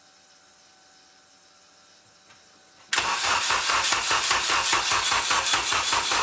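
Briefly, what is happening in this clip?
Honda K20 four-cylinder engine being cranked over by its starter with an even, rhythmic beat but not firing.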